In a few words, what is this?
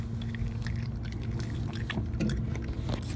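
raccoon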